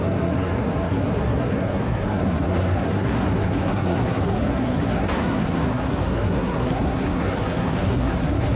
recording @ 3:20 in the morning in maadi / cairo egypt -> two neumann km 184 + sounddevice 722
1 May 2012, 17:36